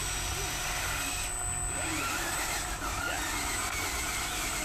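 Small electric motor of an RC dump truck whirring steadily as it raises the tipper bed to dump its load of soil.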